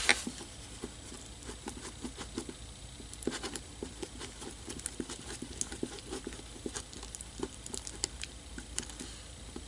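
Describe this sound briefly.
Runny slime being stirred with a marker in a plastic tub: a run of small, irregular clicks, taps and wet squelches.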